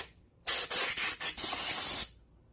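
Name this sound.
air blow gun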